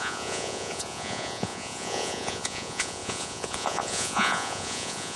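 Scattered rustling and scraping of dry leaf litter and loose limestone, with a few sharper knocks, as a person crawls out through a narrow cave opening; the loudest knocks come about three and a half to four and a half seconds in.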